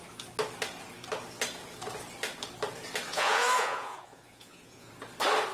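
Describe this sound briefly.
Handheld immersion (stick) blender running in a bowl of tomato salsa.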